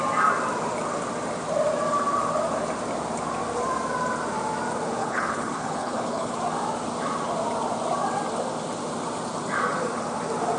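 Room ambience: a steady low hum with faint, indistinct voices of people talking at a distance.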